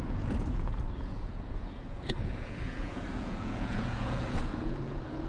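Street traffic and low road rumble heard from an electric scooter riding through a city intersection, with a pitched whine rising in the second half and a sharp click about two seconds in.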